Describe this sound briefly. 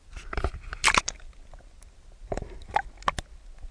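Water in a brim-full plastic cooler sloshing and gurgling.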